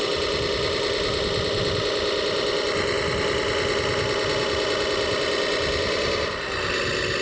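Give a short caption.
Drive motors and gearboxes of a radio-controlled tracked dump truck running as it crawls over gravel, a steady mechanical whine.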